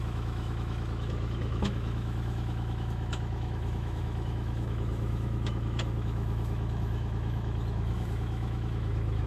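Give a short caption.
Compact tractor engine running steadily as its front-end loader bucket dumps soil into a metal raised bed, with a few sharp ticks over the hum.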